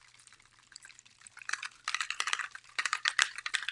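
A Distress Mica Stain spray bottle being shaken hard: its contents rattle in quick clicks, starting about one and a half seconds in.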